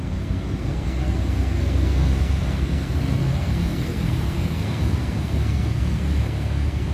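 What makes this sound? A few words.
rumble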